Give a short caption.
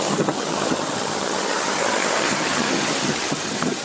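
Ocean surf breaking on a sandy beach.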